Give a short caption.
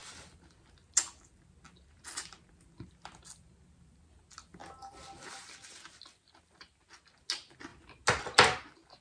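A person chewing and biting into crunchy fried croaker close to the microphone: many small crunches and mouth clicks.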